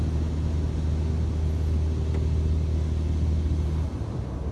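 Automatic car wash machinery running with a steady low hum, heard from inside the car, which cuts off about four seconds in.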